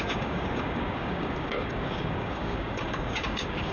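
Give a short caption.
A handful of sharp, separate clicks and clinks.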